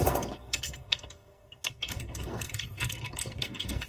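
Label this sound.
plastic toy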